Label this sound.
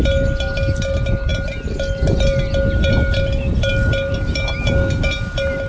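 cowbell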